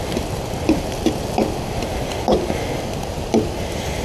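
Metal fork clicking against a frying pan while stirring spaghetti: about five sharp clicks, irregularly spaced roughly a second apart.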